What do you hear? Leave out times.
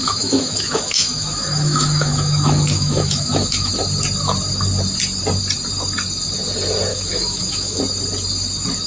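Close-up eating sounds of someone eating rice and boiled fiddlehead ferns by hand from a steel plate: chewing and mouth sounds with many short clicks.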